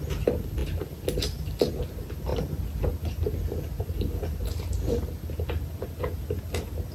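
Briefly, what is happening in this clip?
Close-miked eating of chicken liver curry with rice and fried egg, taken by hand.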